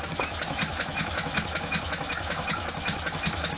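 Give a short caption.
Twin-cylinder model hot-bulb semi-diesel engine running steadily on kerosene, with a fast, even ticking beat from its running gear.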